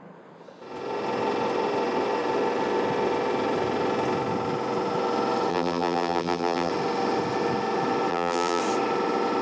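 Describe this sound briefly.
LNER Class 91 electric locomotive standing at the platform.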